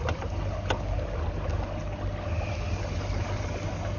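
Electric trolling motor running: a steady whine over a low rumble, with a couple of sharp clicks in the first second.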